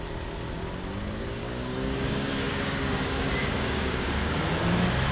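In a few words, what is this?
car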